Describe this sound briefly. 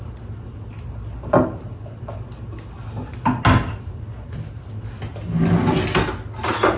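Kitchen handling sounds: a string of sharp knocks and clatters as things such as a board are set down on a stone countertop.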